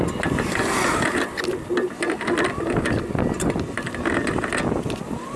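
Hand ratchet wrench clicking in quick, irregular runs as the lug nuts are run onto a remounted car wheel.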